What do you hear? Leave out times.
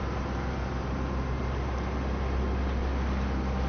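Fishing boat's engine running steadily underway, a low drone under the rush of water from the wake and wind.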